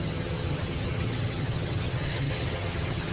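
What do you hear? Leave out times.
Steady low electrical hum with an even hiss over it, the background noise of an old analogue TV recording.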